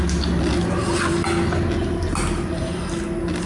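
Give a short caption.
Metal spoon clinking against a stainless steel bowl several times at scattered moments, over a low steady hum.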